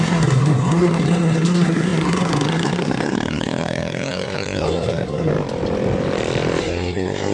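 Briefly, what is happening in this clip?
Dirt-bike engines on a motocross track, revving up and falling away again and again as the riders accelerate, shift gears and back off. At times two engines overlap at different pitches.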